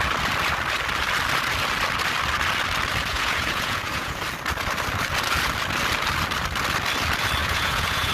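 Steady rush of wind over the microphone of a motorcycle ridden fast, with the engine and tyre noise running underneath as a fluttering low rumble.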